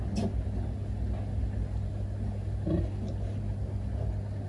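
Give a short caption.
Steady low machine hum of a pig barn, with a few brief faint sounds from the pen.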